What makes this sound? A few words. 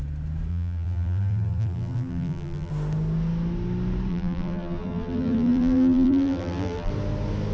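car engine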